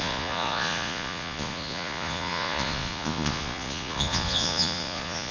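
Basketball being dribbled on a hardwood gym floor: irregular sharp bounces, echoing in the large hall. Sneakers squeak briefly on the floor a little past the middle.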